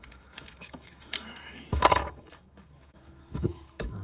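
Metal clicking and rattling as the twist bit is worked loose and pulled from an electric drill's chuck, with one loud metallic clink that rings briefly about two seconds in.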